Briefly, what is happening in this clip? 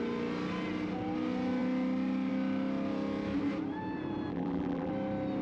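BMW E92 M3's S65 V8 engine pulling under load.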